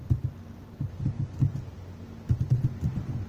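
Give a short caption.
Keystrokes on a computer keyboard as a word is typed: quiet, irregular clicks coming in short runs with brief pauses between them.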